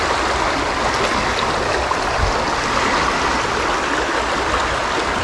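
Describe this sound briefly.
A shallow, rocky brook running over stones in small riffles: a steady rush of water.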